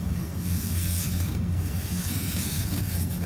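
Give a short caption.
Soft rubbing and hissing as hands squeeze and stretch a sand-filled squishy toy, coming and going in short stretches over a steady low hum.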